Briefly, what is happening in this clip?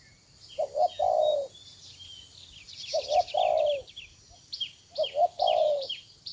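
Spotted dove cooing.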